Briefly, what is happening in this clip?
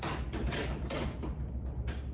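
Clicks, taps and knocks of a whiteboard easel's tripod legs and fittings being handled and adjusted during assembly.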